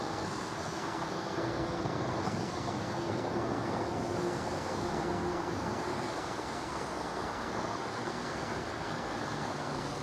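City street traffic on a wet road: a steady hiss of car tyres on wet asphalt, with a passing tram's hum dying away about halfway through.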